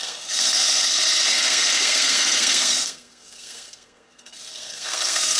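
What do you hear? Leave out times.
Turning gouge cutting the outside of a wooden bowl spinning on an electric lathe.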